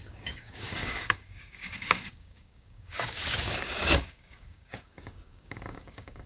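Handling noise from a small gilded metal case being turned over in the hands: faint rubbing and scraping in two stretches, with a few sharp clicks.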